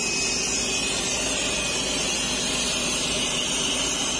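Steady machine noise: a low, even engine-like hum with a steady hiss over it, unchanging throughout.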